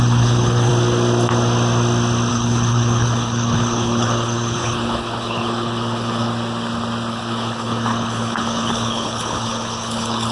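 A steady low hum with evenly spaced overtones, and two faint clicks.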